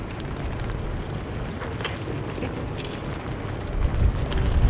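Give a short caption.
Wind buffeting the microphone outdoors: a low rumble that swells and fades in gusts, with a few faint clicks.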